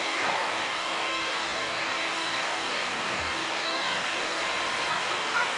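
Steady, even rushing noise that does not change, with no distinct events in it.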